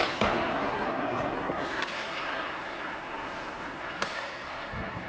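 Ice hockey play: four sharp cracks of stick, puck and boards, two in quick succession at the start, then one about two seconds in and another about four seconds in, over the steady noise of the rink.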